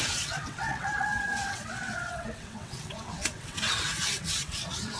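A rooster crowing once: a single long call beginning about a second in that drops off at the end. Under it are short rustles and snaps of taro stalks being peeled with plastic-gloved hands.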